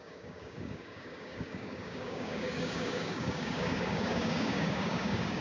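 ET22 electric locomotive hauling a freight train of open wagons past at speed, its running noise growing louder as it approaches and passes, then the steady rumble of the wagons rolling by.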